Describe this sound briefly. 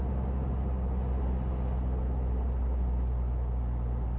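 Cessna light aircraft's piston engine and propeller running at a steady pitch, a constant low drone heard from inside the cabin.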